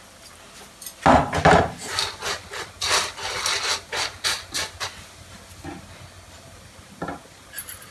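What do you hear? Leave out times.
Dry fried boondi and steel utensils clattering in a stainless steel bowl.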